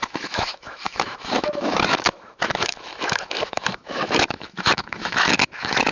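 Puppies chewing on a small action camera right against its microphone: a dense, irregular run of loud clicks, scrapes and crackles of teeth on the plastic housing.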